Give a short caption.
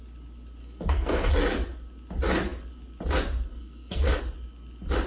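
Lemon rubbed against a hand grater to take off the rind.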